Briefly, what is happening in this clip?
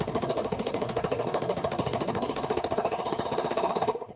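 Bajaj Pulsar 150's single-cylinder four-stroke engine, just rebuilt, running with no silencer fitted: the open exhaust gives a loud, rapid, even popping.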